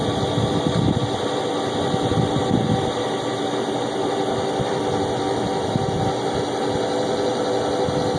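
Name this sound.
wheelchair lift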